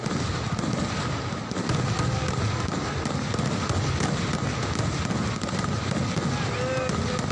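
Vedikettu fireworks barrage going off without a break: a rapid, dense string of bangs and crackling that merges into one continuous rumble.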